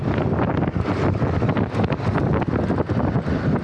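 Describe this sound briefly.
Wind buffeting on a small action camera's microphone during a ride along a street, a steady low rumble with rapid irregular flutters.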